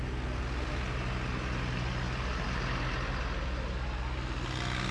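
A heavy vehicle engine running steadily at a constant speed.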